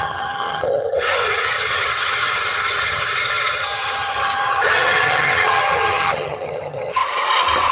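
Small electric motors and gearboxes of a radio-controlled excavator whining as its arm and upper body move, starting, stopping and gliding up and down in pitch several times. From about 7.5 s in, a louder, steadier motor whine as the RC dump truck drives.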